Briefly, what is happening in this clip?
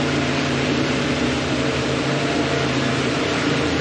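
Suzuki outboard motor running steadily at speed as the center-console boat cruises across the water, its steady engine note over the rush of wind and water.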